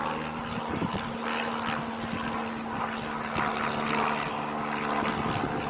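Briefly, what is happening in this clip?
Boeing 737's jet engines running at low power: a steady hum made of several tones that shift in pitch now and then.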